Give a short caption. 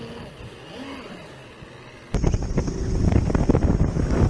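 Bass boat's outboard motor running at speed.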